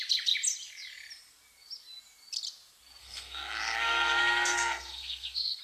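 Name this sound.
cow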